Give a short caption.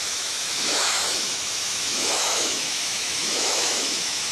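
Compressed air hissing steadily from a hand-held air-hose nozzle, a jet strong enough to hold a large Styrofoam ball aloft; its tone wavers slightly as the ball moves in the stream.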